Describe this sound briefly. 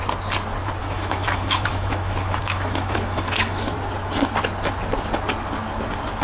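Close-miked chewing of a mouthful of sticky rice and spicy long-bean salad, with wet lip smacks and many sharp, irregular mouth clicks over a low steady hum.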